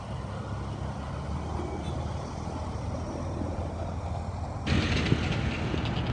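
Motor vehicle engines and traffic: a steady low rumble that suddenly grows louder and brighter about two-thirds of the way through.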